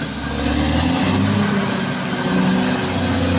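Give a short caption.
Caterpillar D6R XL bulldozer's diesel engine running under working load. Its engine speed sags and picks up again several times as the machine works the blade.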